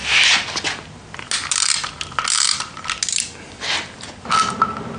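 Ratchet wrench clicking in about six short bursts, stopping about four and a half seconds in, as it loosens the bolt of the timing belt tensioner on a Subaru EJ25 SOHC engine.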